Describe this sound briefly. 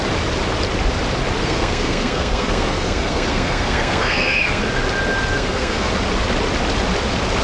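Steady rushing noise like running water.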